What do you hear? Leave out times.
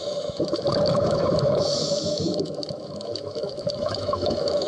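Scuba diver breathing through a regulator underwater.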